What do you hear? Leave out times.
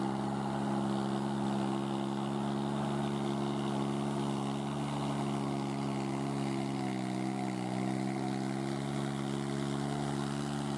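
VST Shakti MT 224-1D mini tractor's three-cylinder 22 hp diesel engine running steadily while it works a rotavator through wet paddy mud.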